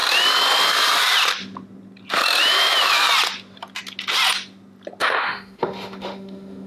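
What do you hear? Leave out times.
Cordless drill running into pine table framing.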